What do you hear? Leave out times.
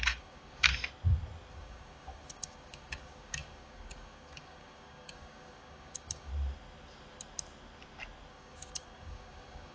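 Computer mouse and keyboard clicks: scattered single sharp clicks and short runs of keystrokes, with a few dull low thumps and a faint steady hum underneath.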